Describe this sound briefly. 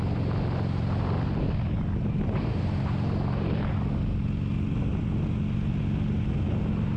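2007 Harley-Davidson Sportster 883 Custom's air-cooled V-twin engine running steadily while the motorcycle cruises along the road, heard from the rider's helmet.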